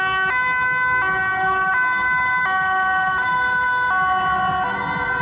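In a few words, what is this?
siren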